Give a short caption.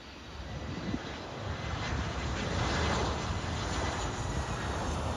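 Boeing 767 freighter's twin turbofan engines on landing approach, passing close by.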